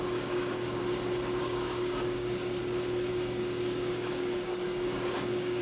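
Drill press motor running steadily with a constant hum while its bit drills dry through a steel square-tube part.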